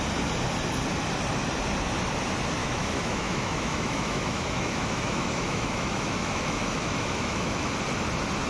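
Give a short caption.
Water rushing steadily out through the sluice openings of a concrete weir and churning white over the rocks below.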